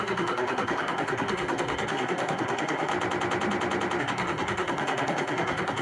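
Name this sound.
washing machine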